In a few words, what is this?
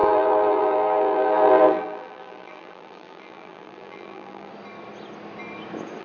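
train horn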